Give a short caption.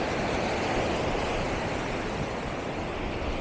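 Small surf breaking on a sandy beach and washing up the shore, a steady rushing that swells and eases.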